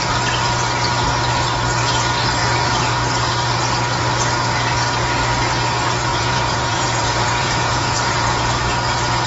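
Aquarium air bubbling from sponge filters and an air stone, a steady watery fizz and gurgle, with a constant low hum underneath.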